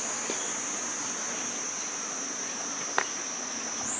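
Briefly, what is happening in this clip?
Crickets trilling steadily at a high pitch.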